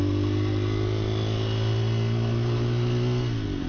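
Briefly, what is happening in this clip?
Xpro Hawk 250 motorcycle's single-cylinder engine, heard from the rider's seat.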